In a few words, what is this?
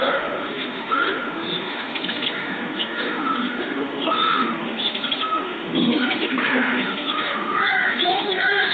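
animal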